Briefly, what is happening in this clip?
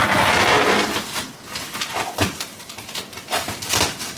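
Clear plastic stretch wrap on a new chair being cut with scissors and pulled off, crinkling and tearing.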